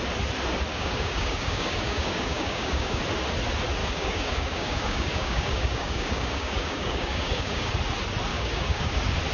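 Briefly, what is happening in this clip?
Ocean surf washing in a steady, continuous rush, with wind rumbling on the microphone.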